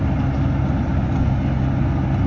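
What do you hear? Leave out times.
Kubota DC-35 combine harvester's diesel engine running steadily at high speed while harvesting rice.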